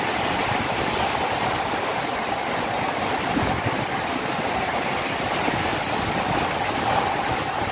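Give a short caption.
Sea waves rolling in and breaking in choppy surf, a steady continuous wash of water.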